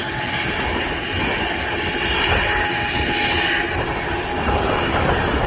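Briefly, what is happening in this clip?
Airliner engines running as the plane passes: a steady loud rushing with a thin whine held at one pitch.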